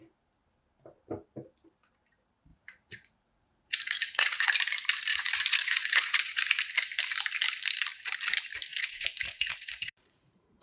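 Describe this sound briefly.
A few light metal clinks as the cap goes onto a stainless steel cocktail shaker.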